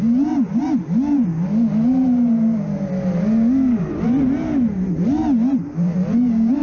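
FPV racing quad's four brushless motors (Brother Hobby Returner R6 2306 2450kv) and props whining, the pitch swooping up and down again and again as the throttle is punched and chopped through the turns.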